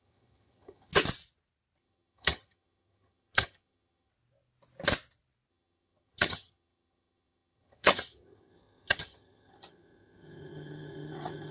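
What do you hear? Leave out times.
Pneumatic nailer firing nails into the wooden birdhouse box.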